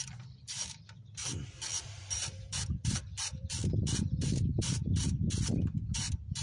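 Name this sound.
ratchet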